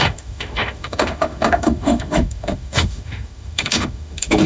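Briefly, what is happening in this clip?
Irregular light clicks and taps of hands handling capsule-room fittings.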